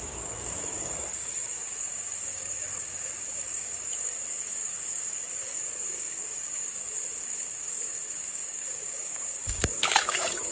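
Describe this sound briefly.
Insects droning steadily on one high pitch.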